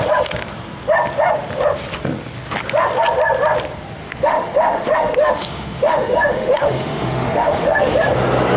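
An animal calling in repeated runs of short, arching pitched notes, about four or five a second, with brief pauses between the runs.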